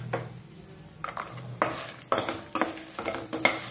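A perforated steel skimmer scraping and clinking against a steel kadai in a run of irregular strokes, coming faster from about one and a half seconds in, as dals, dried red chillies and cashews fry in hot oil with a light sizzle.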